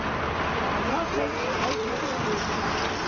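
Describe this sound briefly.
Loud, steady noise of a large burning hay store and the fire-fighting vehicles' engines running, with people's voices calling out over it.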